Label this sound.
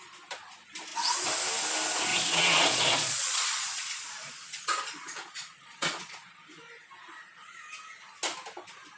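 power drill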